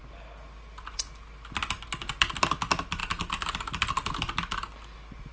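Typing on a computer keyboard: a few scattered keystrokes, a pause of about two seconds, then a quick run of keystrokes lasting about three seconds.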